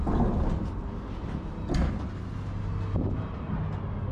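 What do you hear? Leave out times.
Garbage truck's diesel engine running steadily.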